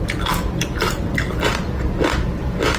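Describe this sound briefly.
Ice frozen with passion fruit pulp and seeds being bitten and chewed.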